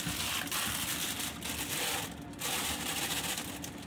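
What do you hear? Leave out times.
Kitchen tap water splashing into a stainless steel sink, with clattering of a metal bowl and strainer in short bursts.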